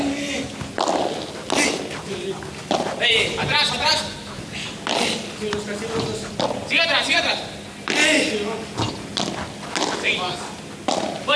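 Padel rally: the ball is struck back and forth with padel rackets, giving a sharp hit about once a second, with voices heard between the shots.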